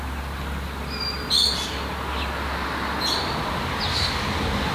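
Several short bird chirps spread over a few seconds, above a steady low hum.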